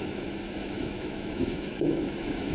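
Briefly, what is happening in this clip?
Marker pen scratching faintly on a whiteboard as letters are written.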